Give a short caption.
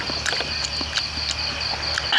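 A steady drone of night insects under many small wet clicks and smacks of someone eating grilled fish with his fingers.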